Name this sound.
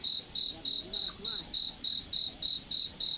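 cricket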